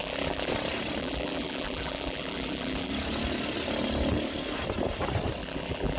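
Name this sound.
engine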